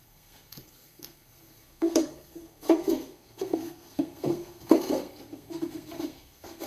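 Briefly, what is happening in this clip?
Fibreboard back panel of an LG LK72B subwoofer being worked loose from the cabinet by hand.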